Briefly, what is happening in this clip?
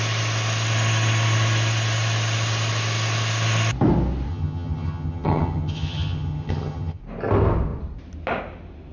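Belt grinder running while the steel machete blade is ground against the belt: a steady hiss over a motor hum whose pitch shifts a few times.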